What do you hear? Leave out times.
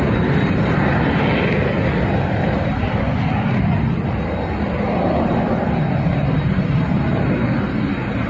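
Jet aircraft engines running: a loud, steady rumble with a hiss above it that swells and eases slightly.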